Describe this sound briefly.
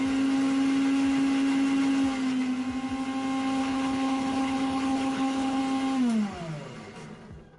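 Electric countertop blender with a stainless steel jug running at full speed.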